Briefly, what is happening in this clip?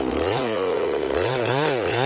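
G466 two-stroke chainsaw idling out of the cut.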